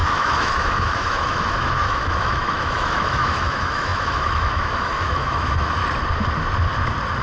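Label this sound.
whitewater rapid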